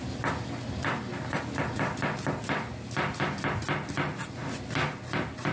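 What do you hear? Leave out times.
Kitchen knife slicing onion and green onions on a wooden cutting board.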